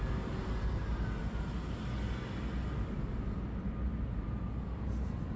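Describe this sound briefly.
Steady rumble of road traffic.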